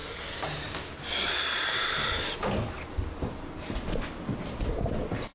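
A hiss lasting about a second, then scattered knocks and thumps. The sound cuts off abruptly to silence near the end.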